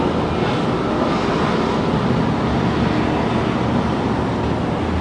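Large passenger ferry's engines and thrusters running as it manoeuvres into its berth: a steady low rumble over a wash of city noise.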